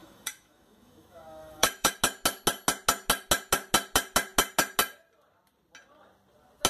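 A light hammer tapping on a socket used as a drift, driving a ball bearing into an aluminium motorcycle crankcase: a quick run of sharp metallic taps, about five a second, for about three seconds, then a pause and four more taps near the end. The bearing is being driven home, and a change in the sound of the blow tells when it has bottomed in its seat.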